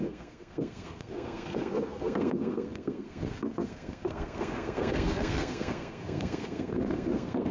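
A person handling outdoor gear in snow: irregular rustling, light knocks and clicks, and snow crunching as a fabric bag is loaded into a plastic sled. Some wind rumbles on the microphone.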